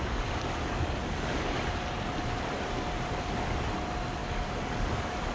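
Fast-flowing river water rushing through whitewater below a dam, a steady rush; the river is running high and fast after heavy rain. A faint steady tone runs under the rush.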